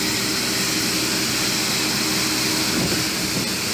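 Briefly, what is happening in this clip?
Compact sidewalk sweeper running steadily with the hiss and scrape of its two rotating front brushes on paving stones.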